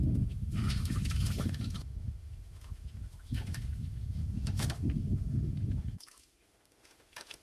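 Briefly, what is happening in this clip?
Water trickling and splashing.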